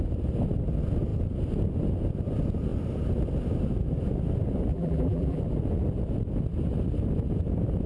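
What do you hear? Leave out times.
Wind rushing over the microphone of a paraglider in flight: a loud, steady rush, heaviest at the low end.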